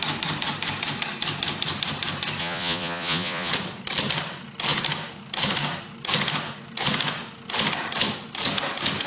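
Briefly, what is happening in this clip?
Solenoid-driven IBM Selectric II electric typewriter printing on its own: a rapid, even clatter of solenoids snapping and the typeball striking the paper, broken by short pauses now and then.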